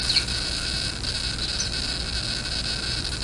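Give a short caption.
Steady high-pitched whine with a low hum under it, broken by a handful of short high chirps from small garden birds at a bird table.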